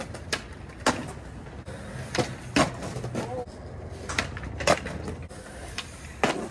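Skateboards rolling on concrete with a low rumble, broken by about seven sharp wooden clacks of boards popping and landing.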